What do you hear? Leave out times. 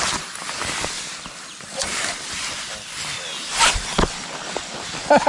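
A person laughing.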